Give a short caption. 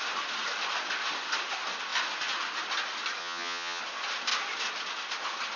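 Steady rain falling: an even hiss of drops, dotted with many small ticks of individual drops.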